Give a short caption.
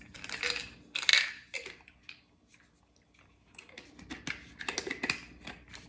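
A small plastic supplement bottle being handled and its cap worked open: clicks, taps and rustles in two spells.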